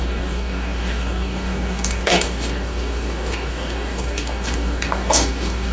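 Thick honey slime with clay being kneaded into it, pressed and folded by hand. It is stiff, hard to work, and takes a lot of strength. A few soft clicks and two louder sticky squelches, one about two seconds in and one near the end, sit over a steady low hum.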